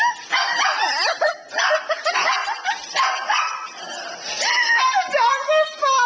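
Dogs barking and yipping during rough play, many short high yaps coming close together.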